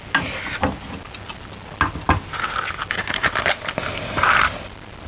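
A wooden matchbox being handled: the matches rattle and the box clicks a few times. Then, about four seconds in, a match is struck on the box, a short rasping scrape as it catches and flares.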